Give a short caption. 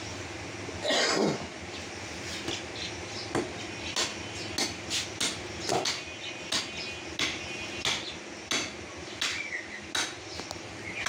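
Butcher's cleaver chopping bone-in beef ribs on a round wooden chopping block.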